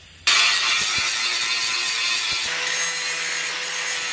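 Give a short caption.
Hand-held cutoff tool cutting through a steel frame body mount in a steady grinding hiss.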